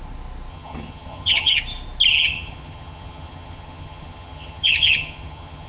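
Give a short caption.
Budgerigar giving short, sharp chirps.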